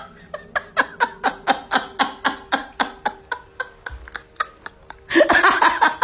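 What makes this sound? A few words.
laughter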